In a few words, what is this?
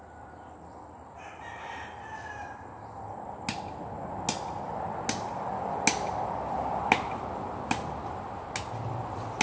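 chopping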